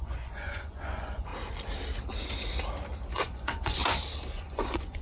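A few sharp clicks and knocks of kitchenware being handled, the loudest about three and a half seconds in, over a steady low hum.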